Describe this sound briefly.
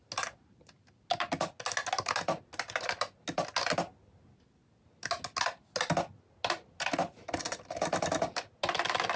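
Typing on an Accto B303 retro typewriter-style keyboard with round keycaps.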